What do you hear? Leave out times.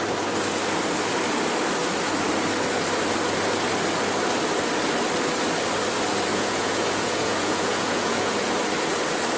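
Claas Jaguar 980 forage harvester running while it chops corn for silage.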